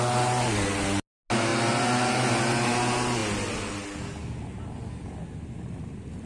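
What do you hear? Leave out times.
A drag-racing motorcycle's engine is revved hard and held at high revs.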